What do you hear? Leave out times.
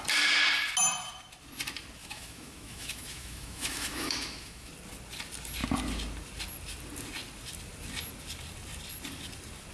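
A wrench clinking and scraping on the kick-start lever's pinch bolt of a 1967 Yamaha YL1 as the bolt is worked loose.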